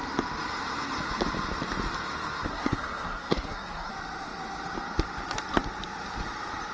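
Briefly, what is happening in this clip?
Onboard sound of a rental go-kart lapping a track. Its motor note rises and falls in pitch as it speeds up and slows for the corners.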